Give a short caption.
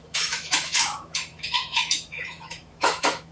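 Sharp metallic clicks and clinks of tools and parts being worked inside an automatic transmission case: scattered single taps.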